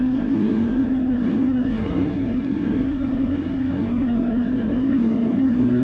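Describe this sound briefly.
Trail motorcycle engine running steadily under load.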